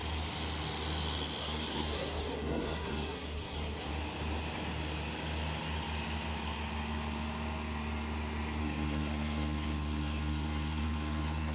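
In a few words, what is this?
truck engine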